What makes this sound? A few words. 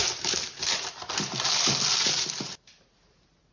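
baking paper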